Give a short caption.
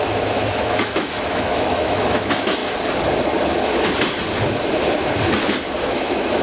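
Passenger train coaches rolling along the track, the wheels clattering steadily over the rail joints.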